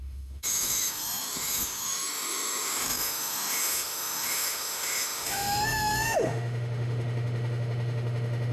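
Handheld angle grinder with a grinding wheel grinding metal. The grinding starts suddenly about half a second in and runs steadily, then the motor's whine drops in pitch as it winds down, leaving a low steady hum.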